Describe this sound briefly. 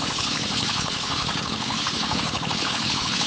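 Engine-driven homemade circular saw ripping a johar log.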